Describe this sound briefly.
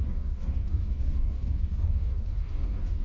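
Steady low rumble of a vehicle driving along a sandy dirt track, heard inside the cab.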